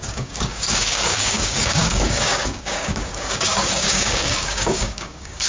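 Plastic packaging bags crinkling and rustling as packed parts are handled in a cardboard box, with a few sharp clicks.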